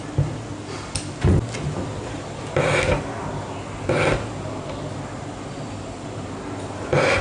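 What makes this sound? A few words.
embroidery needle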